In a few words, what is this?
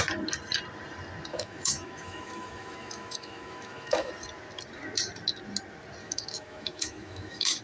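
plastic handling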